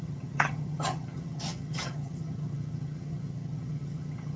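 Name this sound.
handling noise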